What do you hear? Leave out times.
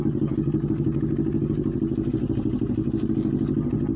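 Motorcycle engines running steadily at low revs in a low gear, a continuous pulsing chug, as the bikes crawl over a rough dirt trail.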